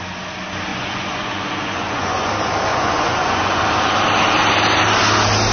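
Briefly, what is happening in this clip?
Road traffic: a fire engine's low steady engine hum as it pulls away, while a car passes close by.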